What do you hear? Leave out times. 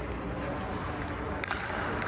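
Hockey skate blades scraping on the ice as a goalie shuffles across the crease, with a few sharp clicks of sticks on the ice.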